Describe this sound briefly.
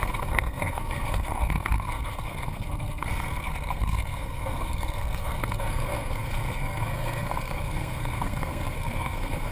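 Off-road vehicle driving on a sandy dirt trail: steady engine and drivetrain rumble with wind buffeting on the microphone, and frequent small knocks and rattles from the rough ground.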